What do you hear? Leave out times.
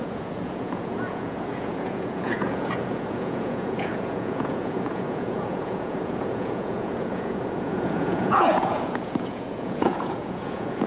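Large tennis-stadium crowd murmuring steadily between points.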